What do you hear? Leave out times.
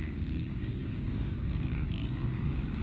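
Motocross dirt bike engines revving and running together as a pack races, a dense, wavering engine noise that stays loud throughout.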